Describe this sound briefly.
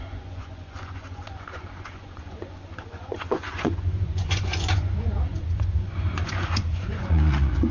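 Masking tape being pulled and torn off a freshly spray-painted model locomotive body, in short ripping strokes.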